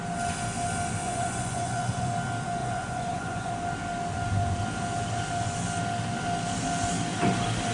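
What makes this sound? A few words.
electric train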